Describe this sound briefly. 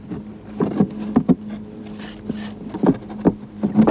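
Irregular knocks and taps of hands against a glass window pane, about a dozen in all, some in quick pairs, over a steady low hum.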